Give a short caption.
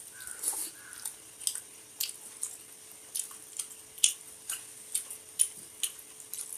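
Fingers mixing rice with dal and curry by hand on a metal plate.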